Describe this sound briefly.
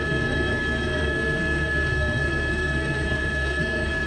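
News helicopter's turbine engine and rotor running steadily: a continuous mechanical drone with several high whining tones held at one pitch.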